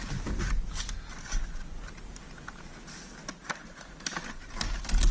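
Metal engine parts and tools being handled on a workbench: scattered clicks and clinks of metal, with heavier bumps near the end that are the loudest part.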